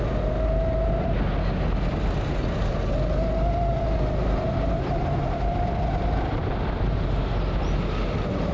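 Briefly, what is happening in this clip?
Go-kart engine running under race load, its pitch rising and falling as the driver brakes and accelerates through the corners, over a heavy low rumble.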